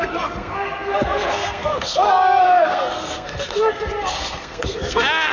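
Several voices shouting over a full-contact karate bout, one long call about two seconds in and another near the end, with a few dull thuds of strikes landing.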